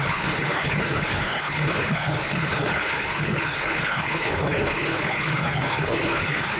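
Electric hand mixer running steadily, its beaters churning through stiff butter and sugar in a stainless steel bowl while creaming them, the motor's whine wavering slightly as the load changes.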